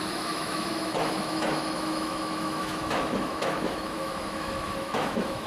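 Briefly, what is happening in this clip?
Tram rolling slowly past.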